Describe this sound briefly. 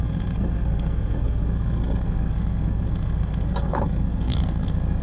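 Car engine idling, a steady low hum heard from inside the cabin.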